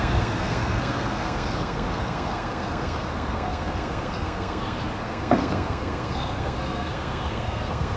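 Low, steady hum of an idling engine, with a single click a little past halfway and a few faint high chirps.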